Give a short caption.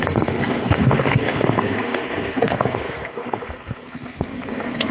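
Specialized Turbo Levo e-mountain bike riding down a dirt trail: tyres rolling over the dirt with irregular clattering knocks and rattles from rocks and roots, easing for a while late on.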